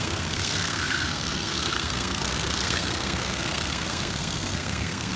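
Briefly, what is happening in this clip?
Racing kart engines running as karts lap the circuit, a steady buzzing drone whose pitch swells and fades as the karts pass and change speed.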